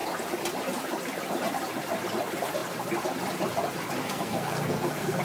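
Steady trickling of water, with a faint low hum joining near the end.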